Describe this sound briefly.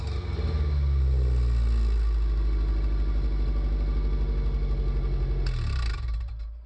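Exhaust of a 1990 Ford Ranger's 2.3-litre four-cylinder engine through a Thrush dual-chamber muffler and 2.5-inch pipe, running at idle, loud and close at the tailpipe.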